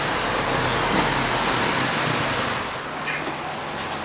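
Street traffic: a motor vehicle's engine and tyres passing close by, easing off about three seconds in.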